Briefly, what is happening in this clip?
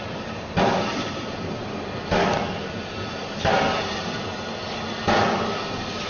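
Small steam tank locomotive Poziers working slowly along the track.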